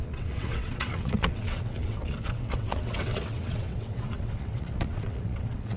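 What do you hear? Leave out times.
Scattered light plastic clicks, taps and rustles as a car's dash trim panel and its cable are handled and lined up, over a steady low hum.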